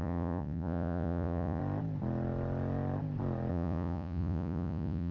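Yamaha FZ-07's parallel-twin engine accelerating hard through the gears: the pitch climbs, drops at each of three quick upshifts and climbs again, then holds steady in top gear from about four seconds in.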